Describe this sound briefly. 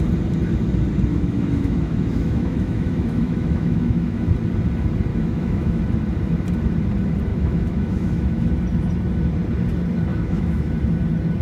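Steady low rumble inside a jet airliner's cabin as it taxis after landing, its engines at idle.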